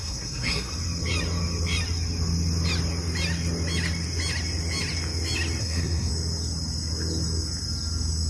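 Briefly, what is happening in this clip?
Steady outdoor background noise: an even high drone over a low hum.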